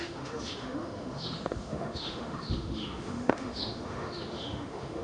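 A bird calling over and over in short high notes, each falling slightly in pitch, about two a second. A single sharp knock about three seconds in.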